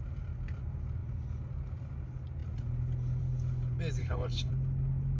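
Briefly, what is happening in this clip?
Steady low drone of a vehicle's engine and tyres, heard from inside the cab while driving slowly on a snow-covered road.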